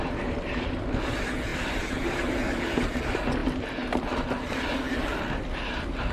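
Mountain bike rolling along a dirt trail: steady tyre and riding rumble with wind on the microphone, a low hum, and scattered clicks and rattles from the bike.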